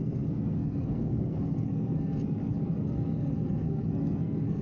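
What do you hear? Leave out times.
Cabin noise in an Airbus A330-900neo, heard beside the wing: the steady drone of its Rolls-Royce Trent 7000 turbofans and rushing airflow, with a few constant hum tones running through it.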